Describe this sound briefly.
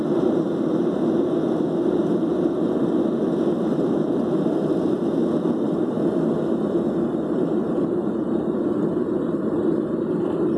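Boeing 737-800's CFM56-7B jet engines at takeoff thrust, heard inside the cabin as a loud, steady noise through the takeoff roll and lift-off.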